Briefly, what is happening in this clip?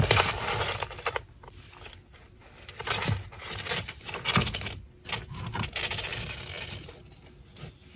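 Savanna monitor tearing at a hornworm and scrabbling with its claws over loose bark-and-soil substrate: irregular bursts of scraping and rustling with short pauses between.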